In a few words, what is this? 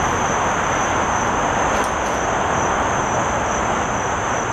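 insects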